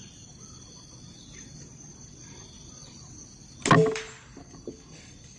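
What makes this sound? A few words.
air rifle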